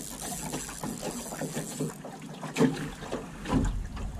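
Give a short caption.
Irregular knocks and clatter in an aluminum boat while a fish is played on a spinning rod and reel, with the reel being cranked.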